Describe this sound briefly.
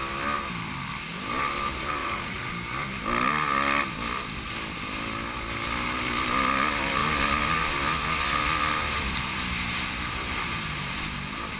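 Honda CRF250R's single-cylinder four-stroke motocross engine, heard from the rider's own bike, revving hard and backing off again and again as it is ridden through the gears around the track, over a steady rushing noise.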